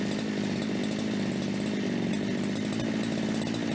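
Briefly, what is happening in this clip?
Husqvarna 372XP X-Torq two-stroke chainsaw engine running at full throttle with no load, holding one steady high pitch with no rise or fall. The saw is being tuned to its no-load top speed, about 13,000 rpm, with an inductance tachometer.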